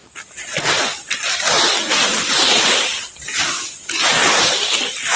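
Fan rakes scraping through a thick layer of dry fallen rubber-tree leaves, several people raking at once, in repeated rustling strokes about one or two a second.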